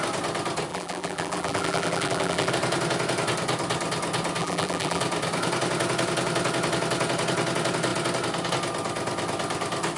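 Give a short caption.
CNY computerized embroidery machine stitching: a rapid, even run of needle strokes over the motor's steady hum, its pitch sagging briefly a few times as the hoop is moved. The machine is running a design normally, with no fault to be heard.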